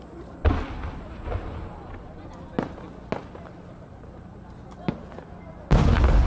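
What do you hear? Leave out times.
Aerial firework display with 8-inch (No. 8) shells.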